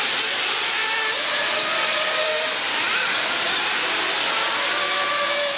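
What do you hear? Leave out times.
Radio-controlled off-road buggies racing on a dirt track: a steady hiss with several high motor whines that rise and fall as the cars accelerate and brake.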